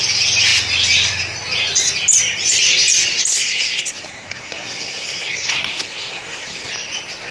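Many small caged birds chirping, a dense high chatter with sharper single calls standing out, louder in the first half.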